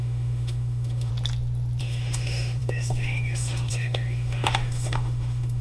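Close-miked eating sounds: wet mouth and lip sounds, chewing and small clicks as sauce-coated crab and seafood are picked apart by hand and eaten. A steady low hum runs underneath.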